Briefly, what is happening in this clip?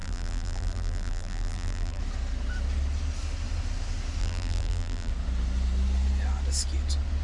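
Truck's diesel engine running with a steady low rumble, heard from inside the cab.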